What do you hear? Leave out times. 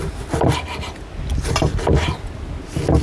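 Kitchen knife slicing tomatoes on a thick wooden cutting board.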